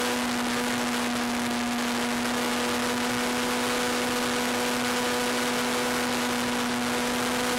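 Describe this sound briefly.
Electric motor and propeller of a Durafly Tidewater RC seaplane in flight, heard loud from its onboard camera: a steady buzzing drone that holds one pitch throughout, over a constant rush of air noise.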